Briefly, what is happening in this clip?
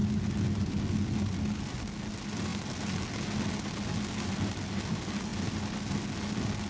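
Heavy rain on a Volvo S90's roof and windshield, heard inside the cabin over the car's steady engine and road drone as it drives on a wet road.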